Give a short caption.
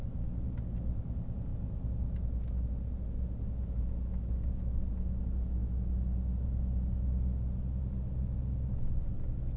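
Car engine and road rumble heard inside the cabin while driving in slow motorway traffic, the engine note shifting a few times as speed changes.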